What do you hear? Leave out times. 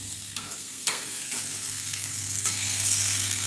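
Batter-coated rawas (Indian salmon) pieces sizzling as they fry in oil in a stainless steel pan. A metal spatula clicks and scrapes against the pan as the pieces are turned.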